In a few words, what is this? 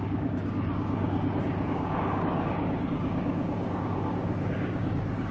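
diesel locomotive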